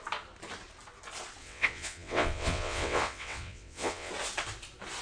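Stacks of trading cards being handled and set down on a tabletop: light rustling and taps, with a sharp click about one and a half seconds in.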